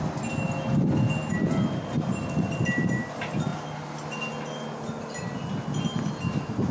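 Backyard wind chimes ringing in the wind, with scattered high, clear tones. Low gusts of wind buffet the microphone, strongest about half a second in and again near the end.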